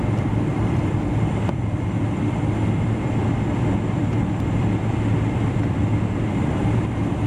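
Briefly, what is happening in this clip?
Cabin noise inside a Boeing 777-200LR while it taxis: the GE90 engines at low taxi power give a steady low rumble, with a faint, high, steady whine above it.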